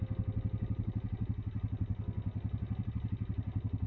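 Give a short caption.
Vehicle engine idling steadily and loudly, with a fast, even pulse.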